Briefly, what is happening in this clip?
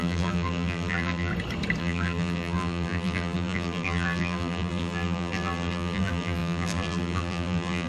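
Grape liquid dripping and trickling into a large pot as boiled grapes are worked by gloved hands, with many small scattered drips and ticks over a steady low hum.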